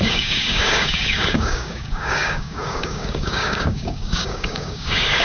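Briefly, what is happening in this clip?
Spinning reel, an Okuma Epixor, being wound as a hooked tigerfish is played in.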